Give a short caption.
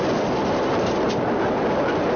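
Small steam train running along the track, heard from the open platform of a wooden carriage: a loud, steady rolling noise of the wheels on the rails.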